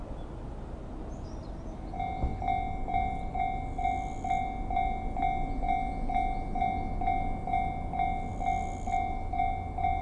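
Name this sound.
crossing bell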